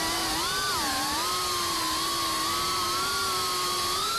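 GEPRC Cinelog 35 FPV drone's motors and propellers whining, the pitch rising and falling with the throttle as it manoeuvres.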